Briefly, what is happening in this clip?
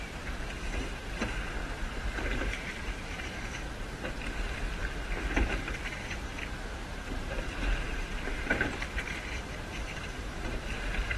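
Racing single scull being rowed.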